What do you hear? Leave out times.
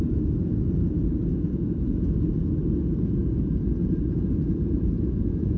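Cabin noise of a WestJet Boeing 737 on its takeoff run: a loud, steady low rumble of the jet engines and the runway, heard from inside the cabin.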